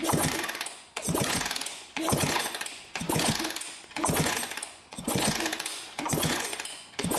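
Honda CR125 two-stroke single-cylinder engine turned over by its kickstarter about once a second, nine strokes, each starting sharply and spinning down, with the spark plug out for a spark test.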